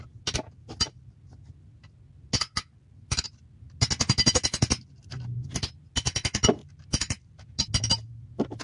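Hammer blows on metal at the hub of a rusted Ford Model T rear axle. A few separate strikes come first, then quicker runs of sharp metallic taps from about four seconds in, knocking at a seized wheel that will not come loose.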